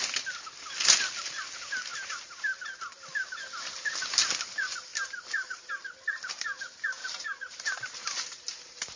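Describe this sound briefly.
Leaves and branches rustling, with sharp twig snaps, as someone pushes through dense bush.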